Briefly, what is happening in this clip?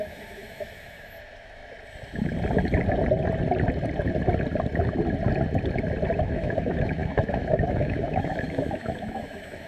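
Scuba regulator exhalations heard underwater.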